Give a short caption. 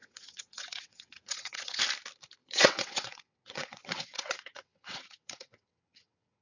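Trading card packaging being torn open and crinkled.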